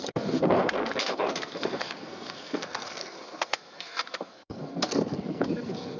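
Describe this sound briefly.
Kick scooter and skateboard wheels rolling on concrete ramps, with repeated sharp clacks of decks and wheels hitting the concrete, over voices in the background.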